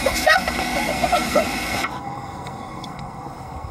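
A child's high voice laughing and shouting over a steady hiss, cut off abruptly about halfway through. The rest is a much quieter outdoor background with a few faint clicks.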